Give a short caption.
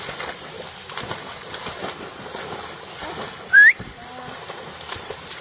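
Spaniels splashing as they wade through a shallow stream, over the steady sound of running water.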